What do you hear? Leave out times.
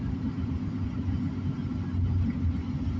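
Car driving on a wet road, heard from inside the cabin: a steady low engine and tyre rumble.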